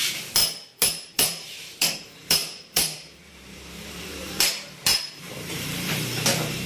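Hammer blows on metal parts of a scrapped window air conditioner being broken up. There are about eight sharp strikes with a brief metallic ring: six in quick succession, then two more after a short pause.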